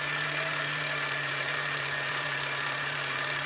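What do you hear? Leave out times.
Electric mixer motor running steadily as it beats cake batter, a hum with a higher whine over it.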